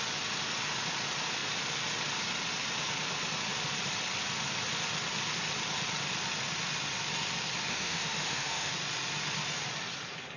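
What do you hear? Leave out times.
Machinery running steadily.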